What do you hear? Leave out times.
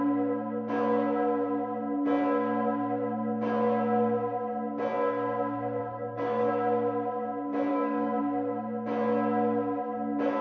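The Gloriosa of Bremen Cathedral, a 3.7-tonne bronze church bell cast in 1433 with strike note B (h°), swung and ringing alone.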